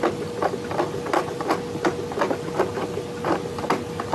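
Toy plastic vending machine's motorized bill slot slowly drawing in a dollar bill: a faint steady motor hum with a regular click about three times a second.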